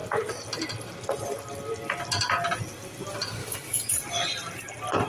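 A spoon stirring thick tomato chutney in a metal kadai, with scattered light clinks and taps against the pan, about eight in all, the loudest two near the end.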